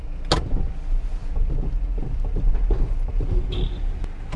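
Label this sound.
background noise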